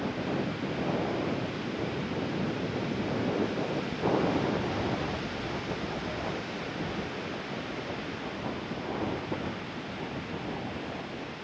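Ocean surf breaking on a sandy beach, mixed with wind buffeting the microphone; the noise swells and eases, with a sudden stronger surge about three and a half seconds in.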